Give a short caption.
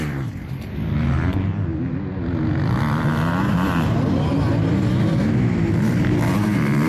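Enduro dirt-bike engines revving hard, the pitch rising and falling again and again with the throttle as bikes pass one after another.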